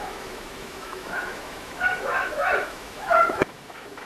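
A dog giving a run of short, high-pitched yelps, about five in the second half, cut off suddenly near the end.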